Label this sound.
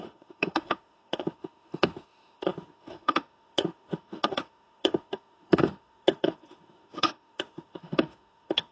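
wrench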